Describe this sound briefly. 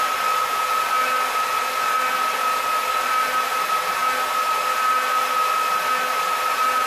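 Cooling fans of a laser head's cooler running steadily: a constant whir of moving air with a steady high-pitched whine over it.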